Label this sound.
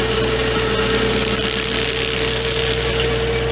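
tractor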